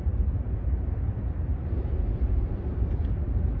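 Steady low road and tyre rumble inside the cabin of a Waymo Jaguar I-PACE electric car cruising at about 35 mph, with no engine sound.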